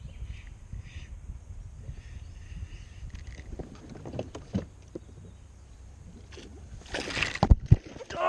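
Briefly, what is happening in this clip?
A spinning reel being worked on a hooked fish over a low rumbling background.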